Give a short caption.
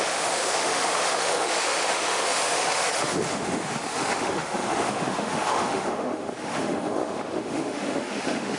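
Skis sliding and scraping over packed snow on a downhill run, with wind buffeting the microphone.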